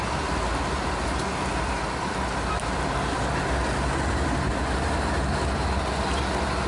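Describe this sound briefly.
A string of diesel-electric freight locomotives rolling past at close range: a steady low engine rumble mixed with wheel-on-rail noise.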